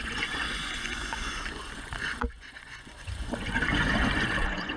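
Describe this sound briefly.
Scuba diver breathing through a regulator underwater.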